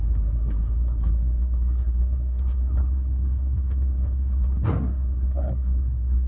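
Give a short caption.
Car engine and road noise droning steadily inside the cabin while driving.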